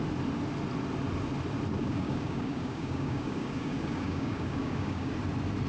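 Steady low road and engine rumble of a car driving at speed, heard inside its cabin.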